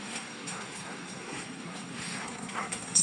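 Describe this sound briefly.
Two dogs play-wrestling on paving.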